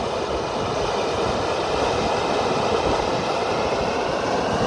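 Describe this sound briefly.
Steam pouring from a fumarole vent: a steady rushing hiss, with wind buffeting the microphone underneath.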